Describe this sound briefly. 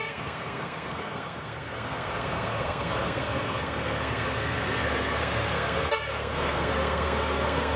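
CAMC heavy tanker truck driving past; its diesel engine and tyre noise grow louder as it draws near. Two short horn toots sound.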